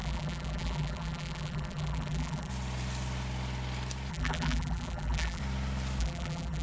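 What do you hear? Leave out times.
Mini excavator engine running steadily.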